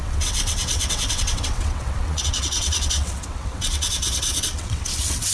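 Felt-tip marker scribbling on paper: three spells of quick scratchy strokes, each about a second long. Near the end the sheet of paper slides across the table.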